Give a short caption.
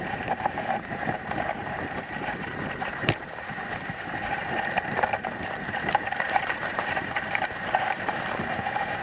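Dog sled running over a snowy trail behind its dog team: a steady scraping rush of the runners on snow.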